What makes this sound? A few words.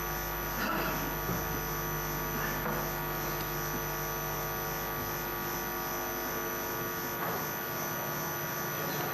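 applause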